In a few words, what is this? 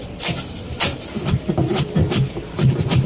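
food preparation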